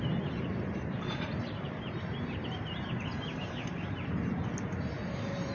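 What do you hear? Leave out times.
Outdoor neighbourhood ambience.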